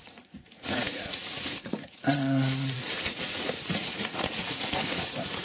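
Plastic mailing bag rustling and crinkling as it is handled and pulled away from a boxed knife, starting about half a second in and going on continuously.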